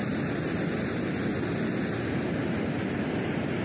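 Steady rush of fast-flowing river water below a dam, an even noise that holds the same level throughout.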